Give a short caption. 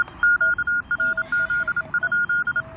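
Morse code on the 40-metre amateur band, heard through a Tecsun PL-368 shortwave receiver's speaker. Two CW stations key at once: a higher-pitched tone and a lower one, each beeping in its own dot-dash rhythm, over faint band hiss.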